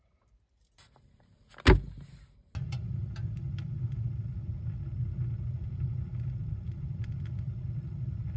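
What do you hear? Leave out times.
Wire fish-grilling basket clinking and scraping as it is opened and a grilled fish is lifted out, with scattered light clicks.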